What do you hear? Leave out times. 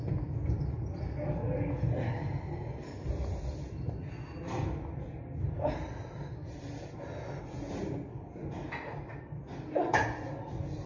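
A person breathing hard through an ab exercise.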